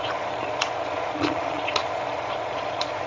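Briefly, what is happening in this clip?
Close-up chewing and mouth clicks of someone eating fried chicken.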